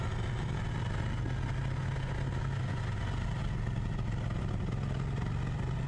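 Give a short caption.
Mud ATV engine running under way, heard from on board, its pitch rising and falling as the throttle changes.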